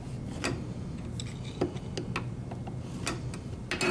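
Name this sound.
screwdriver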